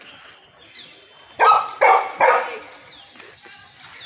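A dog barking three times in quick succession, with faint bird chirps around it.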